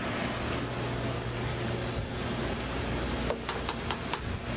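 Steady loud hum and rush of a commercial restaurant kitchen's equipment around a gas range, with a few quick light clicks about three and a half seconds in.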